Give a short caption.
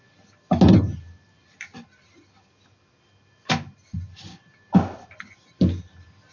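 Wooden rolling pin rolling out a large sheet of dough on a round wooden board, with about seven irregular wooden knocks as the pin and board bump against the stone counter.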